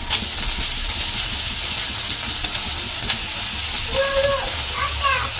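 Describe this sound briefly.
Mashed taki fish frying in hot mustard oil in a nonstick pan.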